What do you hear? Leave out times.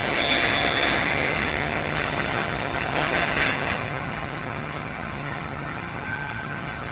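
Passenger trains rolling slowly over station pointwork.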